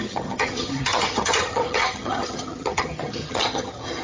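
Metal hand tools clinking and clicking against the exhaust hardware under a car, a string of sharp, irregular knocks as a wrench and socket work the exhaust header bolts.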